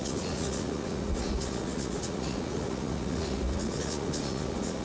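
Marker pen writing on paper: faint scratchy strokes as the letters are drawn, with a few soft low bumps, the first about a second in.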